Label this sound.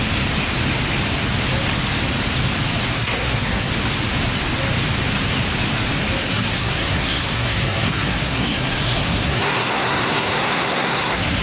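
ambience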